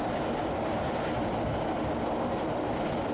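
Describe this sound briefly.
Restored IRT low voltage (Lo-V) subway train running through the tunnel: a steady, loud rumble of wheels on rail and running gear, echoing off the tunnel walls.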